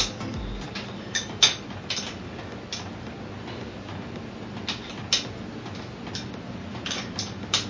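About a dozen light clicks and taps at irregular intervals, from tools and trike parts being handled during assembly, over a faint steady hum.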